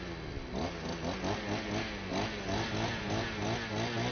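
Small petrol engine running, its pitch rising and falling evenly about twice a second.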